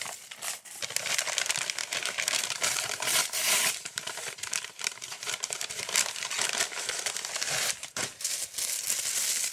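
Paper packaging crinkling and rustling continuously as a parcel is unwrapped by hand: crumpled brown packing paper and a paper bag being handled and pulled apart.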